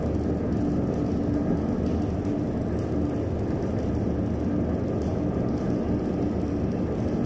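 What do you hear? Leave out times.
Horizontal ribbon blender running: steady mechanical drone of the drive motor and gearbox turning the ribbon agitator, with a constant low hum.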